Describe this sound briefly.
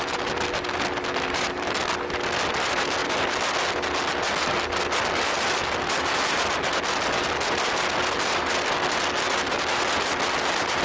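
Steady rushing of wind and sea on a ferry's open deck.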